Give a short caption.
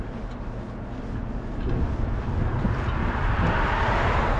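Road traffic passing a moving bicycle.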